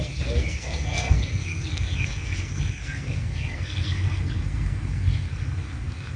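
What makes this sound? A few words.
bird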